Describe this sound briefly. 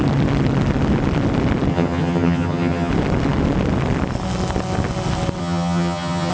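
A drone's motors and propellers whining steadily, heard from the camera on board.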